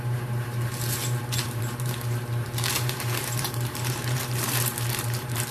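Clear plastic parts bag crinkling and rustling in gloved hands, in short bursts about half a second in and more steadily through the second half, over a steady low hum.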